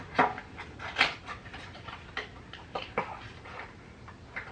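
A small paperboard product box being handled and opened, its flap and paper tab giving a run of irregular light clicks and crinkles.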